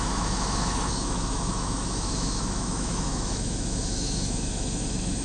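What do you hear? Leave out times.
Steady hum of a stopped car heard from inside its cabin, with a steady high hiss over it.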